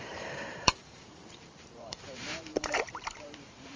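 A short slosh of water, then one sharp click a little under a second in. After that come faint handling clicks and a brief low murmur as a just-landed fish is dealt with at the bank.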